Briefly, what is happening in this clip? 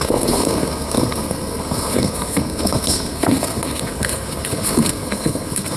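Dry dead pine branches and twigs crackling and snapping, with forest litter rustling, as a fallen branch is handled and shifted on the forest floor. Scattered cracks throughout.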